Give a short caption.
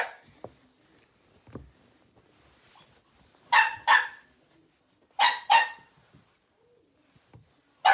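A dog barking.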